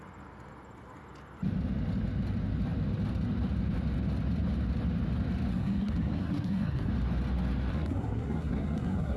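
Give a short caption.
Moving vehicle's engine and road noise.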